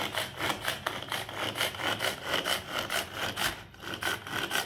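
Manual pull-cord hand blender being worked: the string is pulled out and let wind back again and again, and the three blades whir and churn the milk in a regular rhythm of several strokes a second.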